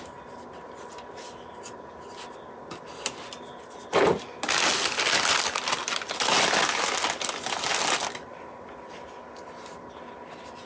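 Paper towel crinkling and crumpling in the hands for about four seconds, starting with a sharp rustle, as it is used to wipe frosting-like craft mix off the fingers.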